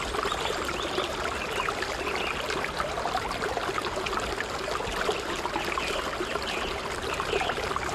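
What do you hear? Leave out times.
Stream running steadily over rocks in a small cascade: a continuous rushing and trickling of water.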